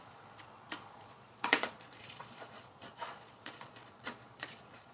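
Cutlery clicking and scraping against a plastic food container as food is cut in it: a few scattered sharp clicks, the loudest about one and a half seconds in.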